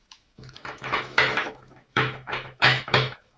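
A deck of oracle cards being handled and shuffled: a quick run of papery rustling and slapping strokes.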